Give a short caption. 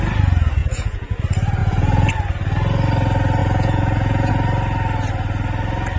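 Motorcycle engine running at low revs with a rapid pulsing beat.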